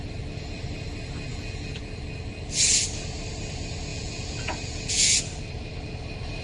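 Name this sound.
air brake hose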